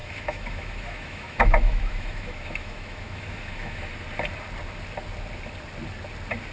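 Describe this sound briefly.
Water lapping against the hull of a Hobie kayak, with a few sudden louder knocks.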